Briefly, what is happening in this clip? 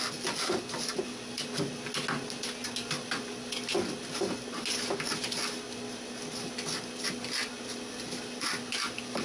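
Metal tongs and a fork clicking and scraping on a plastic cutting board as cooked chicken breast is pulled apart.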